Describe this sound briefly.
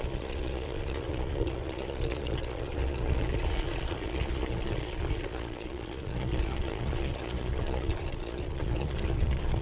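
Gravel bike tyres rolling steadily over a loose gravel track, a continuous rumble with small ticks and rattles from stones and the bike, under wind buffeting the action camera's microphone.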